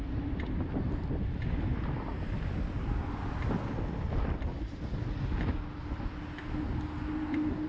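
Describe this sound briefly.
Bicycle riding along a paved path: a steady hum and low rumble of tyres rolling on asphalt, with wind buffeting the action camera's microphone and car traffic passing on the road alongside.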